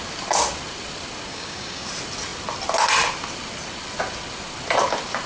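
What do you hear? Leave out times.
AA batteries being pushed one by one into a toy RC car's plastic battery compartment against the spring contacts.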